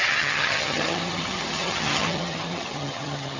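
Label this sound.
car engine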